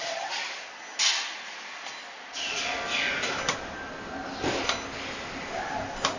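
Automated welding line machinery: short bursts of pneumatic air hiss, and sharp metallic clicks and clanks from the robots and clamping jigs, over a low machine rumble.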